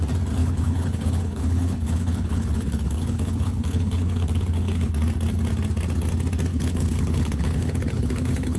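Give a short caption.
Small-block Chevy V8 of a 1987 GMC Jimmy drag truck running at low revs through side-exit exhaust, steady and loud as the truck rolls slowly. The sound fades a little as the truck moves off.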